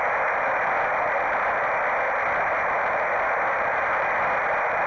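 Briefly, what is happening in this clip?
Steady hiss, squeezed into a narrow midrange band with a few faint steady tones in it, from the Foxeer Arrow camera's built-in microphone aboard a mini Popwing FPV wing in flight. The sound is carried over the analog video transmitter's audio channel and recorded on the ground DVR.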